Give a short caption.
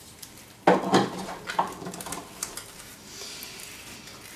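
White plastic parts of a Click and Grow Smart Garden 9 clicking and knocking as they are handled and fitted together: irregular sharp clicks and clatters, several of them louder knocks.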